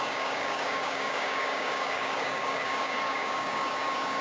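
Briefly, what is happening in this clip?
Handheld hair dryer running steadily: a constant rush of air with a steady high motor whine.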